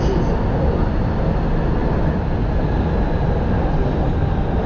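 Xi'an Metro train running between stations, heard from inside the carriage: a steady, loud rumble of wheels on rail and running noise.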